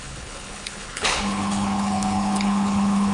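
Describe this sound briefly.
Small electric motor of a scale model of the Leviathan telescope whining steadily as it raises the model's tube.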